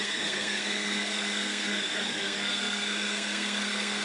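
Handheld stick blender with its mini chopper bowl running at a steady speed, a constant motor whine, grinding soaked quinoa and chia seeds into a dough.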